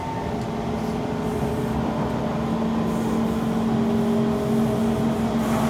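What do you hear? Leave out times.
Kawasaki C151 electric train running on the line, its traction motors giving steady humming tones over the rumble of the wheels.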